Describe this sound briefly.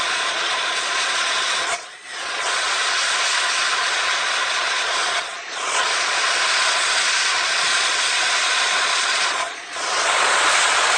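MAPP gas hand torch burning with a steady hiss, preheating steel bottle-opener cutouts ahead of TIG welding.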